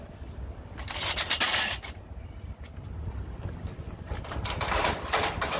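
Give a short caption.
Ratchet handle of a car-hauler wheel tie-down strap being cranked tight, giving rapid runs of metal clicks.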